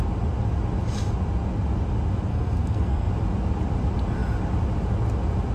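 Steady low rumble of vehicle road noise, with a short hiss about a second in.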